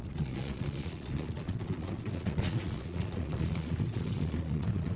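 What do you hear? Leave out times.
A flock of pigeons pecking seed off a concrete floor: a dense, rain-like pattering of beak taps.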